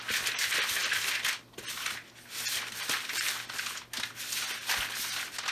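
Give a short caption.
Wooden spoon stirring cookie dough with chocolate chips in a plastic bowl: a run of rough scraping, squishing strokes, one after another.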